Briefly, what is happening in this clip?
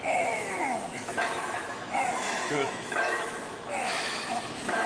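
Voices through a heavy barbell bench-press set: a spotter's shouted urging and the lifter's strained vocal effort, some sounds sliding down in pitch.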